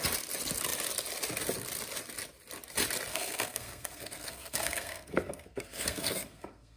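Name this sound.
tissue paper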